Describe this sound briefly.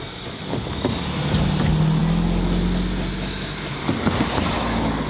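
Steam locomotive approaching slowly.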